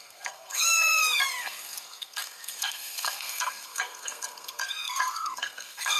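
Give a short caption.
Young kittens mewing.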